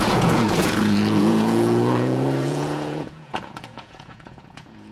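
Mitsubishi Lancer Evolution X rally car's turbocharged four-cylinder engine under hard acceleration, its pitch dipping briefly and then climbing steadily. The engine cuts off abruptly about three seconds in, leaving a much quieter stretch with a few sharp clicks and a faint engine.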